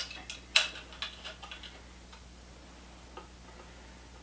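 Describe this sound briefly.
Scattered light clicks and taps of small metal parts as a battery mounting plate is fitted and bolts are threaded into a bicycle frame's water-bottle-cage mounts.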